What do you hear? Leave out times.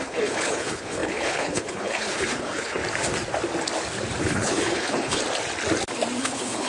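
Shallow brown floodwater on a street sloshing and splashing steadily as someone wades through it.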